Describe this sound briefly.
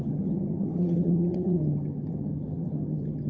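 Steady low drone of a boat engine running nearby.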